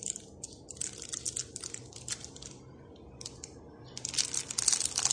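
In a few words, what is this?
food handling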